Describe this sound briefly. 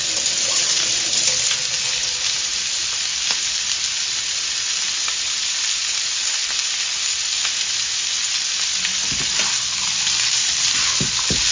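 Bottle-gourd skin, shrimp and vegetables sizzling steadily in a nonstick frying pan.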